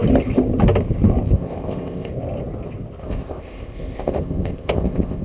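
Wind buffeting the microphone aboard a small open fishing boat, a steady low rumble, with a few sharp knocks.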